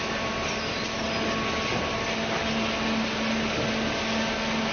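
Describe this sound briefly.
Cardboard baler and its belt feed conveyor running: a steady mechanical noise with a constant low hum.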